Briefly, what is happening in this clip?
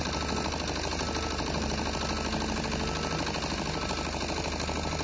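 XCMG XE215C hydraulic excavator's diesel engine running steadily under digging load, a dense continuous clatter. A faint whine rises and fades at times as the boom and bucket work.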